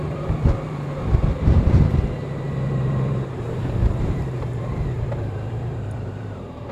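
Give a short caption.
Honda Gold Wing's flat-six engine running at road speed, with wind and road noise and a few short, louder low buffets.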